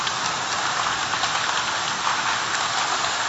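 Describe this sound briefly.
Kato N scale model freight trains running on Unitrack: a steady, light rolling hiss with faint scattered clicks.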